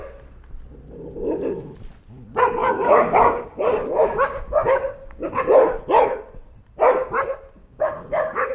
Nearby a historical mill a private garden with a dog run. The sound of four dogs welcoming a stranger until finally the owner calls them to be silent.
Enscherange, Rackesmillen, Hunde
Nahe einer historischen Mühle ein privater Garten mit frei laufenden Hunden. Das Geräusch von vier Hunden, die einen Fremden begrüßen, bis der Besitzer sie schließlich zur Ruhe ruft.
Enscherange, Rackes Millen, chiens
A proximité d’un moulin historique, un chien court dans un jardin privé. Le bruit de 4 chiens qui accueillent un étranger jusqu’à ce que leur propriétaire leur intime l’ordre de se taire.
Kiischpelt, Luxembourg, 13 September 2011